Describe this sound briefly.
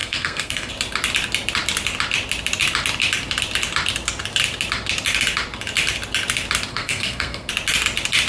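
Fast, continuous typing on a mechanical keyboard with Gateron CJ linear switches, GMK Honor Dark keycaps and an FR4 half plate: a dense stream of crisp key clacks.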